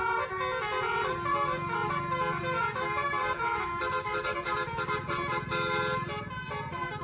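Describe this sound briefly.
Bus telolet horn playing a continuous tune, its notes stepping up and down one after another, over a low vehicle rumble.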